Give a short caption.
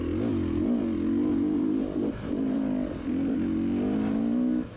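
GasGas enduro motorcycle engine heard from the rider's seat, revving up and down as the throttle is worked, and dropping off briefly several times when the throttle is shut.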